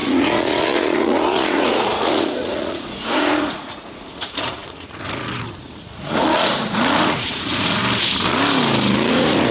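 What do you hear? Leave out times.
Formula offroad buggy's race engine revving hard as it climbs a steep dirt hill, the pitch rising and dropping sharply again and again with the throttle.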